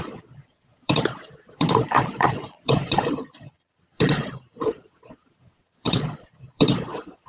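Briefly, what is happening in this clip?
Computer mouse clicking.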